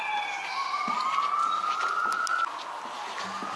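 Police car siren wailing: its pitch falls at the start, then climbs slowly for about a second and a half and fades away near the end.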